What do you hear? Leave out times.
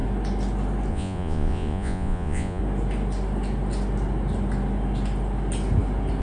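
Two people eating pani puri and egg rolls: faint scattered crunches, clicks and chewing as puri shells are cracked and bitten and rolls are bitten, over a steady low electrical hum.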